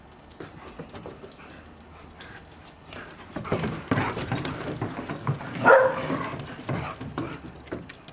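Dogs play-wrestling on deck boards: scuffling bodies, paws and claws knocking on the boards. One dog gives a short, loud call about five and a half seconds in.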